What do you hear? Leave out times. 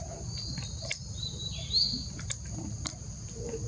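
Steady high-pitched insect drone throughout, with scattered short clicks and rustles and a few brief curved chirping calls.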